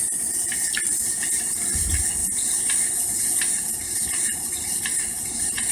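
Small N20 gearmotor (6 V, 100 RPM) running in a 3D-printed pin-walker robot toy, driving its plastic gears and crank. It makes a steady high whine with light clicks at an even pace, about every half second.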